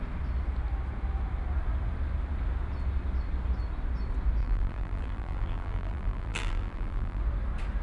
Brussels, Square Ambiorix
Children playing, busses all around
PCM-M10, SP-TFB-2, binaural.